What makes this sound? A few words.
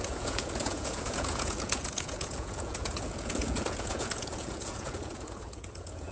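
pigeon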